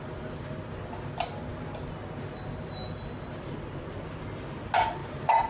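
A metal tin can being set down on a countertop: a few sharp metallic clinks and a short ringing clank near the end, over a low steady hum.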